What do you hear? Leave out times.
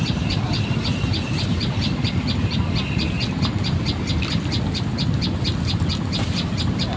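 Low, uneven rumble of wind buffeting the microphone on an open riverbank. A faint steady high-pitched whine and a fast, even ticking run above it.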